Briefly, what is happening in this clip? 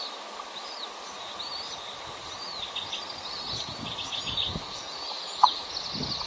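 Bald eaglets' high-pitched begging calls during a feeding.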